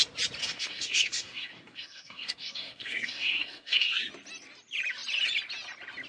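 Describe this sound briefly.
Budgerigars chattering and chirping, a busy, continuous warble that swells into louder bursts several times.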